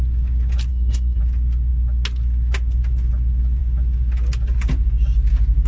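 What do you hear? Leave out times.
Hailstones striking a moving vehicle's windshield and body as many sharp, irregular clicks, heard from inside the cab over the steady low drone of the vehicle driving.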